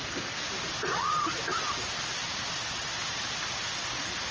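Steady rushing hiss of a waterfall behind the ceremony. About a second in, a brief high-pitched sound rises and falls once, lasting under a second.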